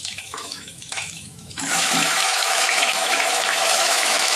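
Hot oil in a kadai, faintly crackling at first; about two seconds in, ginger-garlic paste hits the oil and it breaks into a sudden, steady sizzle.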